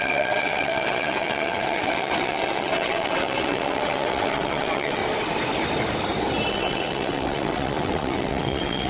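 Mumbai Metro Line 1 train pulling out of the station, its traction motors whining in several steady tones over the rumble of its wheels, fading as it moves away. A few brief high squeals come partway through, and a low rumble rises near the end.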